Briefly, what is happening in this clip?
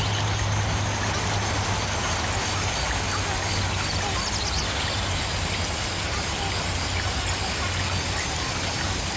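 Steady outdoor nature ambience of running water.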